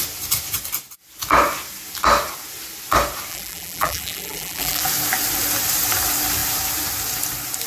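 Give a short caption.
Kitchen knife chopping on a wooden cutting board: separate strokes slicing chili pepper and garlic.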